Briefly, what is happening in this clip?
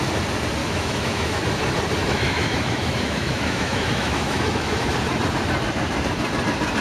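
Freight train passing close by, its tank cars, covered hoppers and boxcars rolling on steel rail in a steady rumble, with wheels clicking over the rail joints.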